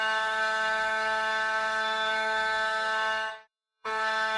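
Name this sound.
goal horn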